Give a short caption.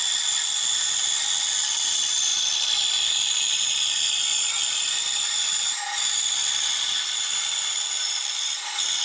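Delta benchtop band saw running and cutting through a wooden board: a steady high sawing hiss with a whine over it.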